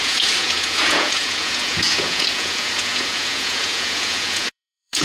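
Coated artichoke pieces deep-frying in hot seed oil in a small pot: a steady sizzle with a few crackles, cutting out for a moment near the end.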